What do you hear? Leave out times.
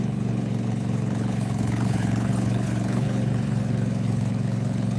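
Zero-turn lawnmower engine running steadily as the mower, rebuilt into a small bulldozer, drives and pushes dirt with its blade.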